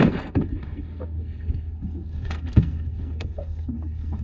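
Handling noise on the deck of a small fishing boat: a short loud scuff right at the start, then a few sharp knocks about two and a half to three and a half seconds in, over a steady low rumble of wind.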